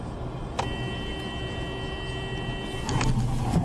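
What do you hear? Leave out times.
Car road noise.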